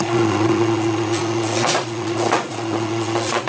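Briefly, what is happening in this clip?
Steady electric hum of running shop machinery, with several knocks and metallic clatters as a steel sheet is handled and laid onto the slats of a plasma cutting table.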